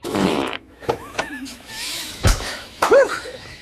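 A woman breaking wind, a single buzzy fart lasting about half a second, just after she sits down on a car seat. A sharp thump follows about two and a half seconds in, with brief voices.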